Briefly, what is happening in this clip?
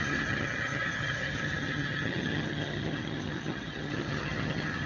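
Tri-ang R.153 saddle tank model locomotive running with a short train of goods wagons: its electric motor and wheels give a steady high whine over the rattle of the train on the track, growing and easing slightly as it goes.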